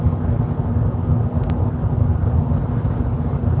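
Low background room noise: a steady low rumble with a faint constant hum.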